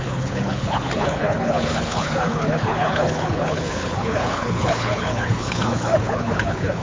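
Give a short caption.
Spectators chattering and calling out beside a ski race course over a steady low hum.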